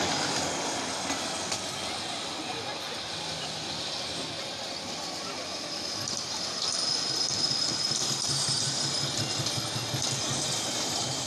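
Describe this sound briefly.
Small amusement-park ride train, a tractor-style locomotive pulling barrel cars, running along its narrow track with a low motor hum and wheel clicks.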